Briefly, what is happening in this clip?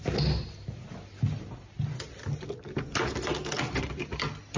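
Irregular knocks and clicks of things being handled.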